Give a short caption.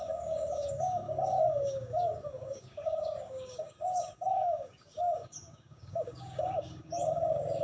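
A caged spotted dove (terkukur) cooing over and over in long runs of calls.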